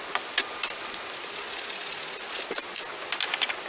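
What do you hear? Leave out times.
Small clicks and taps of hands handling a wood block and a glue bottle on a workbench.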